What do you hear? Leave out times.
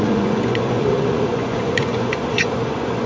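Steady low room hum, like a fan or other running machine.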